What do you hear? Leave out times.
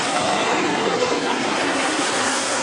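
Several dirt late model race cars' V8 engines running hard around a dirt oval. The sound is a loud, steady roar whose pitch rises and falls as the cars lift and accelerate through the turns and pass by.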